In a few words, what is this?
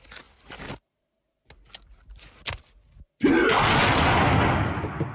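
gunshot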